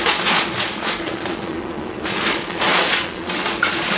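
Plastic zip-top bags crinkling and rustling in quick bursts, about three times, as pieces of raw meat are dropped into them by hand.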